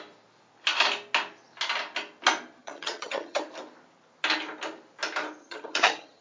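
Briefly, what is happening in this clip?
Irregular metallic clicks and clinks from hand adjustments on a round-column milling machine with the spindle stopped: handles, locks and tools knocking on metal, coming in clusters, some clinks ringing briefly.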